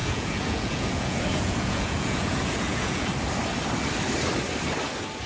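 Ocean waves breaking and surf washing up the shore, a loud steady rush, with wind buffeting the microphone.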